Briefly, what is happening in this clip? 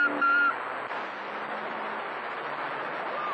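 CB radio receiver on channel 28 picking up skip: a hiss of band static.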